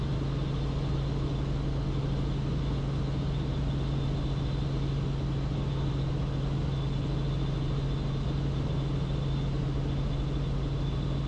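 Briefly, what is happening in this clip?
Helicopter in flight: a loud, unchanging drone with a strong low hum and a faint high whine above it.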